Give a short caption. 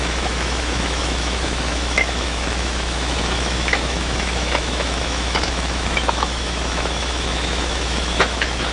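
Steady low hum and hiss of a worn 1950s film soundtrack with a thin steady whistle tone and scattered crackles.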